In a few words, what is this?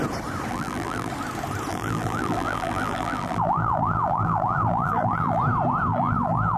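siren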